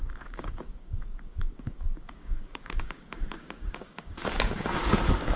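A hiker's footsteps on a forest trail: soft, scattered ticks at first, then louder crunching steps from about four seconds in, with a heavier thud near the end.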